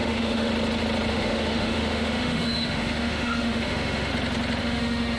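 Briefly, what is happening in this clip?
Garden tractor engine running steadily at constant speed, powering the homemade front loader's hydraulics while the bucket cylinder is worked.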